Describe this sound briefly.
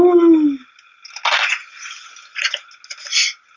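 Pages of a thick hardback photobook being turned by hand: a series of short paper rustles and slides.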